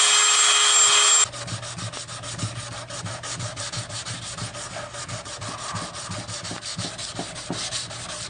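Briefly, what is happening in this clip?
Hand sanding a Damascus steel knife blade with sandpaper, in quick rhythmic rubbing strokes.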